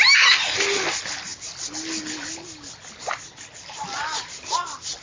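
A hand brushing and rubbing sand off a bare foot: a run of quick, even rubbing strokes, several a second.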